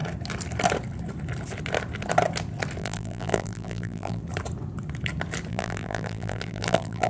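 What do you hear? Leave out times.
Dog eating dry kibble from a stainless steel bowl.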